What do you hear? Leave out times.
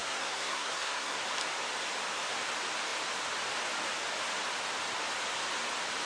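Steady rushing of running water in indoor koi ponds, unchanging throughout, with a faint low hum beneath it.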